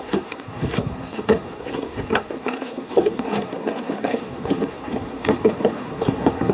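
Screwdriver turning a small screw on the antenna base's cable terminal: irregular small metallic clicks and ticks of the bit and screw, several each second.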